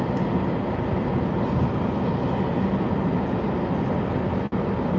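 Steady low hum and hiss inside a car cabin, with a faint thin tone running through it; the sound cuts out for an instant near the end.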